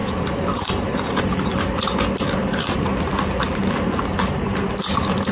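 Close-up chewing of crispy oven-baked pork skin, with scattered crisp crunches between softer chews and the sharpest crunch about four and a half seconds in.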